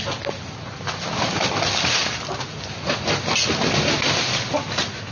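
Rooster moving about on brick paving: scattered soft clicks and rustles, with a louder flurry of rustling about one and a half seconds in.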